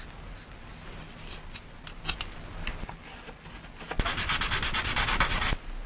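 A fine-tip marker scratches faintly on balsa wood as an outline is traced. Then, for about a second and a half, sandpaper rubs on balsa in rapid, even strokes, about nine a second, much louder, and stops abruptly.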